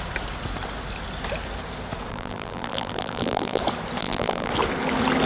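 Water splashing and swirling as a hooked catfish is reeled in close to the bank, louder from about three seconds in, with small clicks from the baitcasting reel, over a steady background of wind and running water.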